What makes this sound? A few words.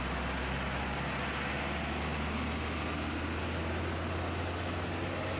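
truck engine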